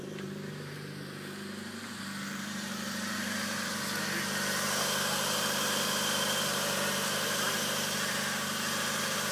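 Car engine idling from a cold start with its exhaust fallen off, running unsilenced and loud. It runs steadily, a little louder from about two seconds in.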